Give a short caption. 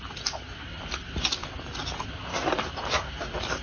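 Close-up chewing of stir-fried green chili peppers and leafy greens.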